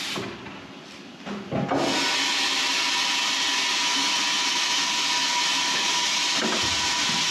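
Compressed air hissing from a tire changer's inflation hose into a car tire. The hiss drops away at the start, a click comes about two seconds in, then a steady hiss with a faint whistle runs as the tire is inflated.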